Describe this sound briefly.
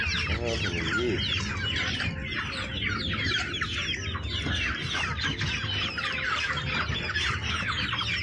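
A flock of young chickens peeping and clucking without a break, many short calls overlapping.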